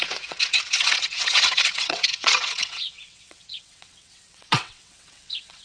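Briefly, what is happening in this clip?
Axe chopping wood on a log.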